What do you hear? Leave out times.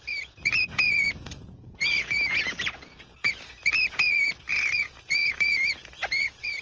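Bat squeaking.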